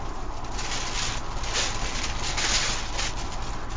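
Sheet of tissue paper rustling and crinkling in a few brief bursts as it is moved and laid flat on a work mat, over a steady low hum.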